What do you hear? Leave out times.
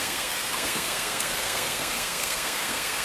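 Heavy rain falling steadily, with rainwater running through a gutter.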